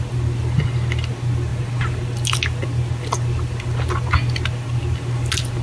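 Close-up wet chewing of a sticky mouthful of Nutella, with a few sharp lip smacks and tongue clicks, over a low steady hum.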